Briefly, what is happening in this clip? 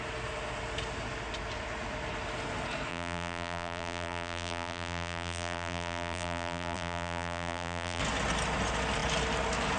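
A Krupp D301-class diesel-hydraulic shunting locomotive's engine running as it moves through the yard, with scattered sharp clicks over the engine sound.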